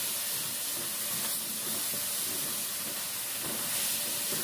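Chicken and potato pieces sizzling in a hot wok with a little water added, a loud, steady hiss of steam while a spatula stirs them.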